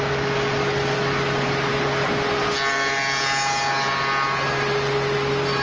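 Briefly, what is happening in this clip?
CNC wood mortising machine running, its spindle humming steadily while the cutter cuts into a wooden workpiece with a rasping hiss.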